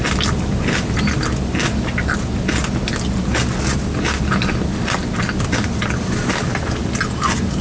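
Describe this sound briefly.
A person biting into and chewing a vanilla-frosted donut topped with crystal-like sugar sprinkles, many small crunches and clicks close to the microphone.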